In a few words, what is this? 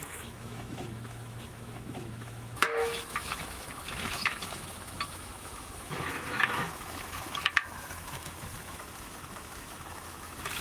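frying meat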